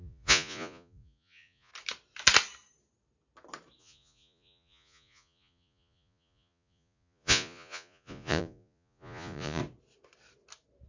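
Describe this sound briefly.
Toy foam-dart pistol firing.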